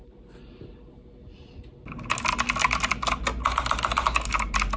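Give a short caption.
Typing on a computer keyboard.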